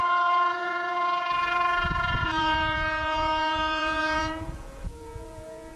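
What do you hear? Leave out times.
Indian Railways locomotive horns, from electric and diesel locomotives, spliced one after another. There are about four multi-tone horn blasts, each at a different pitch and changing abruptly, with the last one fainter, over the rumble of the moving trains.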